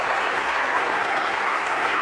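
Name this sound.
audience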